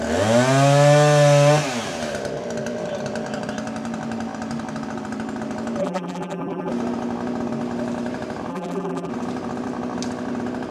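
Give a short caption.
Two-stroke chainsaw engine revved in repeated bursts, its pitch climbing and dropping.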